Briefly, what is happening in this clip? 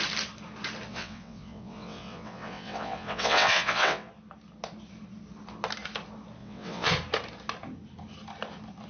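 A plastic Captain America-themed foam-dart blaster being handled and worked by hand.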